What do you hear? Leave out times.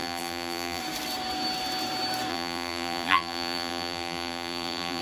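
Shark Flex vacuum running steadily over a rug, with a constant high motor whine.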